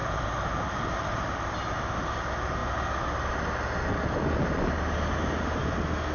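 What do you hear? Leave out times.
Diesel engine of a Class 43 HST power car idling at a standstill with a steady low hum.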